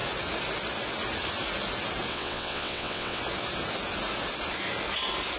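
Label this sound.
monkey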